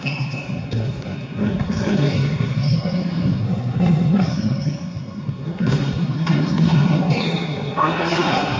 maj, Belgrade - Fudbalska sala (Football hall)
15 June